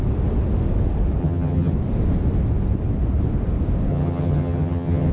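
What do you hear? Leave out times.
Steady road and wind noise from a car driving, a low rumble with a hiss above it that holds even throughout.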